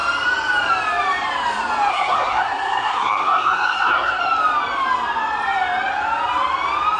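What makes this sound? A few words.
siren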